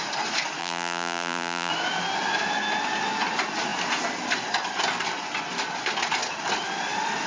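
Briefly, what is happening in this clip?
Peterbilt 320 garbage truck with an Amrep automated side-loader body pulling up to curbside bins.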